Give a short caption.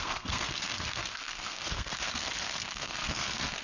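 Packaging crinkling and rustling in continuous irregular crackles as a radio-control transmitter is unwrapped and handled.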